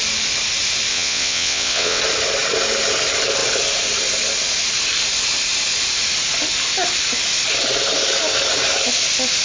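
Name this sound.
running water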